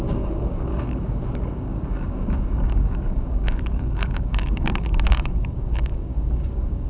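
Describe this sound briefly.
A car driving, with a steady low rumble of engine and road noise as picked up by a dashcam.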